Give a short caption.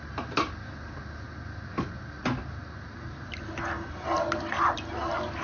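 Water splashing and sloshing in a cooking pot as it is added to the soup and stirred in with a plastic ladle.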